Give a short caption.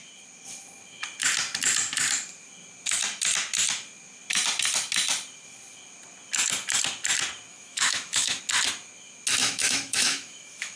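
Aula F3287 mechanical keyboard being typed on.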